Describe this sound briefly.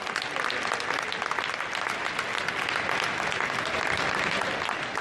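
Scattered audience applause in an arena, with separate hand claps standing out, greeting a point just won.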